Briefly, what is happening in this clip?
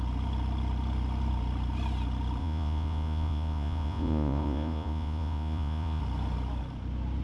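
Supercar engines running at a steady idle.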